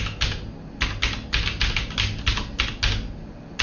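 Typing on a computer keyboard: a quick, uneven run of about fifteen keystrokes, with a short pause near the end.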